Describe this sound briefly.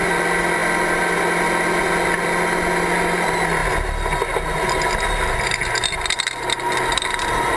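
Locost race car's engine running hard at speed, heard from the open cockpit: the revs climb slowly and drop back several times.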